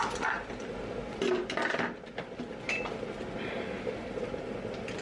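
Clinks and knocks of a spatula and lid against a Thermomix TM31's stainless-steel mixing bowl: a few sharp strikes in the first two seconds, then one clink about three seconds in that rings briefly.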